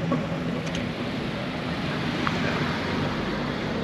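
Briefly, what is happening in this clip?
Steady seaside outdoor ambience: a noisy wash of wind and surf with a faint low engine hum underneath and a few light clicks.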